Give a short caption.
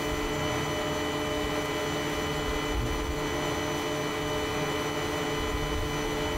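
Steady hum made of several held tones.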